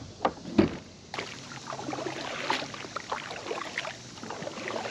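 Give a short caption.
Knocks and thumps on a plastic fishing kayak's hull as the angler moves about and stands up.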